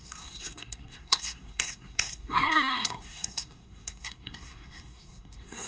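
Cutlery clinking and scraping against a bowl of instant noodles during eating, as many light, irregular clicks. About two and a half seconds in, a brief voice sound falling in pitch.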